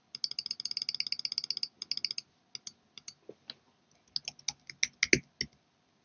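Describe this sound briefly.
Computer keyboard and mouse clicks.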